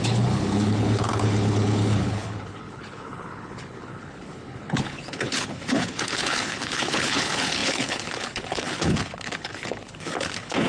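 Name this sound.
car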